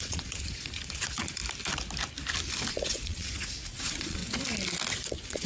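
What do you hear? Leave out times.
Gloved hand rustling through leaf litter and twigs on the forest floor while picking red Russula mushrooms: soft crackles and rustles.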